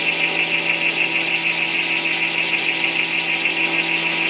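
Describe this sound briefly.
Live ambient drone from an effects-pedal and loop rig: a dense, steady wall of sustained tones with a bright hiss on top.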